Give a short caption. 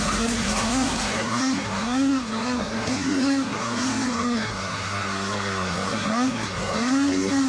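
Polaris snowmobile engine revving up and down with repeated throttle blips while it is ridden through deep powder.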